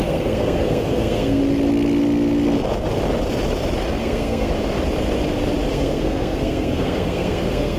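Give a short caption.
KTM 690 SMC R single-cylinder supermoto engine with a Wings aftermarket exhaust, ridden hard on track.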